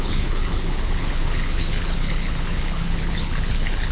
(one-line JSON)
{"title": "金山里6鄰, Guanxi Township - In the old bridge", "date": "2017-08-14 16:43:00", "description": "In the old bridge, birds, Construction beating, river, Binaural recordings, Sony PCM D100+ Soundman OKM II", "latitude": "24.77", "longitude": "121.22", "altitude": "215", "timezone": "Asia/Taipei"}